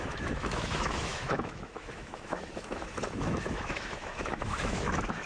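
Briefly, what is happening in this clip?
Wind buffeting the microphone while an Ibis Mojo HD4 full-suspension mountain bike rolls fast down a dirt singletrack, its tyres rumbling over the ground with frequent knocks and rattles from the bike over bumps. The loudness surges and dips as the speed and terrain change.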